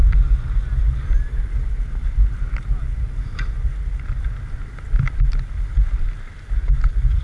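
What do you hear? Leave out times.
Skis sliding over packed snow, with wind rumbling on the microphone in uneven gusts and scattered sharp clicks and knocks.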